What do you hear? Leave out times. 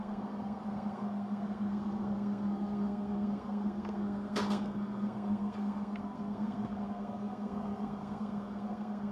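Wire-feed (MIG) welder tack-welding steel angle iron.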